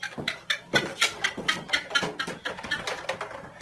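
A dog yapping in a quick run of short, high barks, about four a second.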